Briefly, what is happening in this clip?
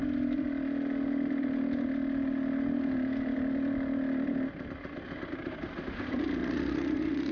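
Vehicle engine under way, held at steady revs for long stretches with several drops in level as the throttle eases.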